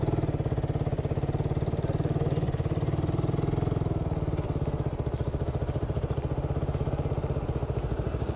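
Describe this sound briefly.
Suzuki Raider 150's single-cylinder four-stroke engine running steadily as the motorcycle pulls away and rides slowly, heard from on the bike.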